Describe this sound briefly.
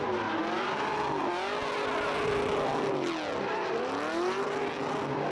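Cadillac CTS-V's V8 revving high and held near the top of its range while the car drifts, its rear tyres squealing and spinning.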